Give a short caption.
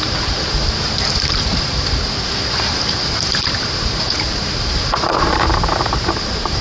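Paddling a canoe: soft paddle and water sounds.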